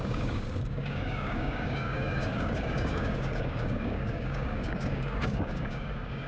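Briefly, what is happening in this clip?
Wind buffeting an action camera's microphone on a moving electric mountain bike, with tyre and trail noise from riding over dirt and leaf litter.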